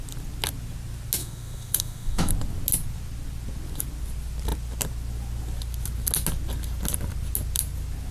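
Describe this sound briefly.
Single-pin picking of a brass lock cylinder: a steel hook pick and tension wrench in the keyway make irregular, sharp little metallic clicks as the pick lifts and sets the pins, a few of them noticeably louder.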